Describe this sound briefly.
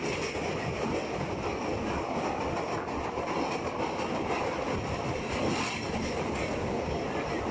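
Janmabhoomi Express passenger train running across a steel truss rail bridge, heard from on board: a steady, loud rumble and rattle of wheels on the rails.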